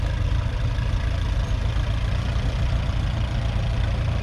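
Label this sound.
tractor engine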